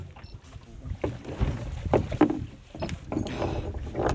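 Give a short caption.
Water sloshing against a small boat's hull, with a low rumble of wind on the microphone and a few sharp knocks as a freshly caught cod is handled and lifted in at the gunwale.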